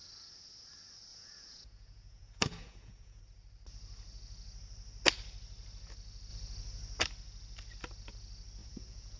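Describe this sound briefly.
Steady high-pitched chirring of insects with occasional short bird chirps.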